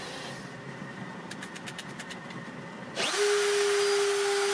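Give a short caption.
CNC spindle motor switched on.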